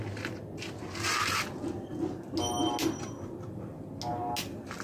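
Handling noises on a benchtop drill press: scattered clicks and knocks, with two brief squeaks about three and four and a half seconds in.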